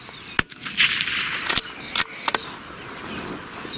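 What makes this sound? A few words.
rifle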